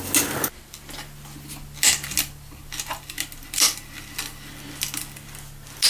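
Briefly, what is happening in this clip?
Allen key winding a threaded insert into wood: faint scraping.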